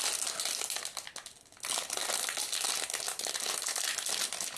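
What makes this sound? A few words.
plastic bag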